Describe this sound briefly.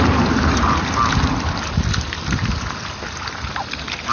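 Mixed flock of domestic ducks and geese calling in short runs of quick quacks and honks, over the splashing and slurping of bills dabbling in a shallow puddle.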